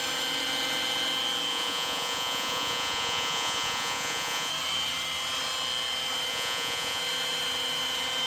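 Electric drill running steadily with a high whine, turning a small-block Chevy oil priming tool that drives the oil pump of a new 4.3-liter Vortec V-6, pushing cold, thick oil up to the rocker arms.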